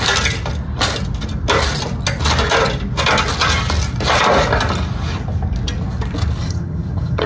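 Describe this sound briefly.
Irregular clinks, clatters and short scrapes of hard metal and plastic pieces being handled and knocked together, with a few louder knocks: parts of a smashed TV being pulled apart and moved.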